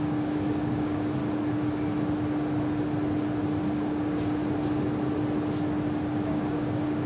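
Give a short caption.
Steady hum of a stationary CT251 metro car's ventilation and auxiliary equipment with the doors open: one constant low tone over an even air-fan hiss, with a few faint clicks.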